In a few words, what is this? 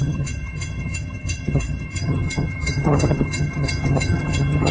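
crossing bell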